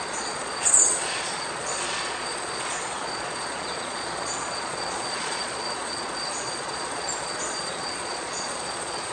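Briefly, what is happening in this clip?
Insects, crickets, trilling steadily in a fast, even pulse throughout.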